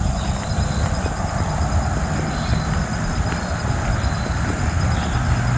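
Outdoor park ambience: a steady, high insect trill, with a few short bird chirps over a low, steady rumble.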